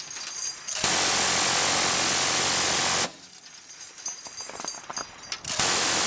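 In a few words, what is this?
minigun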